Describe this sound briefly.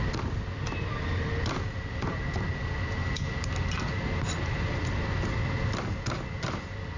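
A meat cleaver chopping on a cutting board.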